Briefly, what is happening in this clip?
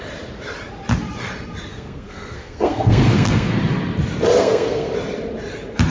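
Hex dumbbell knocking on the rubber gym floor as it is set down at the bottom of repeated one-arm snatches.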